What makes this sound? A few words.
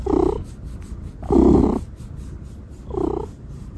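cat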